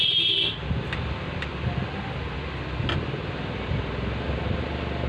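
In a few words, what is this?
vehicle horn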